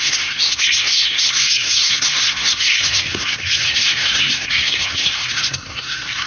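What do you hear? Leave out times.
Water spray hissing from a spray bottle onto two cockatiels in rapid repeated squirts, mixed with the rustle of wet feathers as a bird ruffles and flaps its wings.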